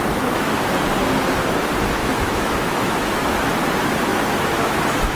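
Steady, loud hiss spread evenly across the whole range, with no tone or rhythm in it, and a soft low bump about four and a half seconds in.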